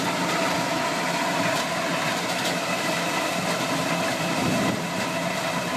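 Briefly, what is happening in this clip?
Kubota DC70 Plus combine harvester's diesel engine and threshing machinery running steadily under load while cutting and threshing corn, a drone with higher level tones on top. It slowly gets fainter.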